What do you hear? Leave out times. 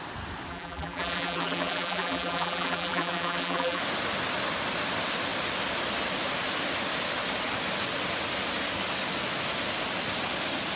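Flood-swollen waterfall and creek.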